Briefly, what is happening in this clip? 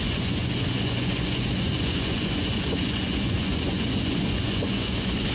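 Steady cabin noise of a car driving in heavy rain on a flooded road: a low engine and tyre rumble under the hiss of rain and spray on the car.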